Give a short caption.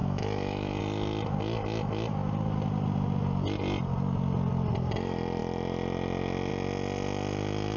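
Kawasaki KLT 110 three-wheeler's single-cylinder four-stroke engine running under way, its revs climbing and dropping repeatedly as the throttle is worked through the gears.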